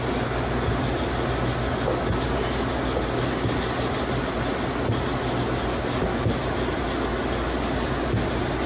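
Wooden rolling pin rolling chapati dough on a round wooden board: a soft rubbing, broken by several short wooden knocks as the pin and board shift, over a steady low hum.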